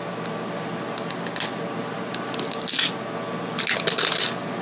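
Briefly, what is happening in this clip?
Protective plastic foil being peeled and torn off a hand cream tube, scattered crinkles and small clicks as it is handled.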